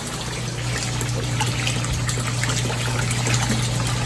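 Water pouring into a fish tank of an IBC-tote aquaponics system, splashing and trickling on the surface, over a steady low hum.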